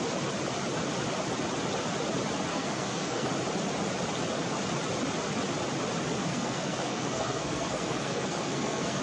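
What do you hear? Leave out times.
Shallow rocky stream running steadily over stones, an even rush of flowing water.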